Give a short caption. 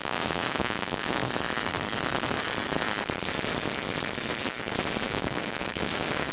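MIG welding arc under CO2 shielding gas, crackling steadily as the wire feeds in and spatters.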